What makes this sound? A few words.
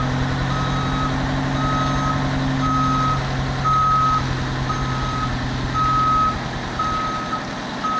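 dump truck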